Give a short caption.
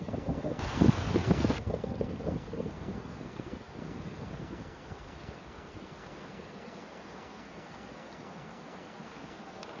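Shallow mountain stream rushing steadily over rocks.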